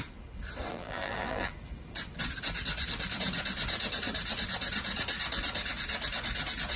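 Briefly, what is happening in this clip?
Felt-tip Sharpie marker scribbling on paper to colour in a small circle, in quick back-and-forth strokes.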